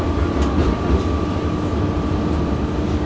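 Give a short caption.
Tram running: a steady low rumble with two even electric hum tones held throughout, one low and one higher.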